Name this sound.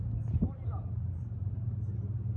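tennis ball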